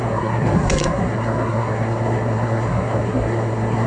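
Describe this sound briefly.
A steady drone of engine and tyre noise heard inside a car's cabin while it drives at about 30 to 40 mph.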